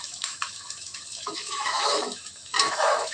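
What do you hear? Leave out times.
Chicken pakoda pieces and curry leaves sizzling in hot oil in an aluminium kadai.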